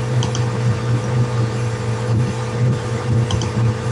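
Low steady hum that swells and fades a little, with two faint computer mouse clicks, one about half a second in and one near the end.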